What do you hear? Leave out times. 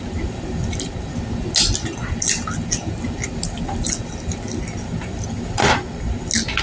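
A person chewing fried food at close range, with wet mouth sounds and scattered small clicks and taps.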